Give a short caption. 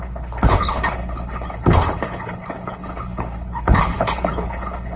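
Fists punching a double-end bag in bursts.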